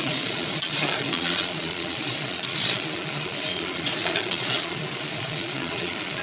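Steel spatula scraping and knocking against a steel kadai (wok) while turning fried rice, with irregular clinks over a steady background hiss. The rice is being mixed so it doesn't stick to the pan.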